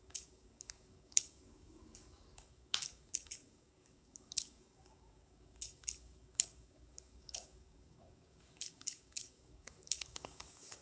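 Light taps of typing on a smartphone's touchscreen number keyboard: short sharp clicks in quick runs of a few, with pauses between.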